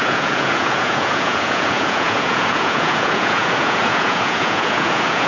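Steady rush of a fast-flowing forest stream.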